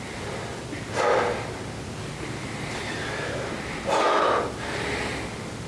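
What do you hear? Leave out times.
A man's hard, noisy breathing while straining to bend a horseshoe by hand.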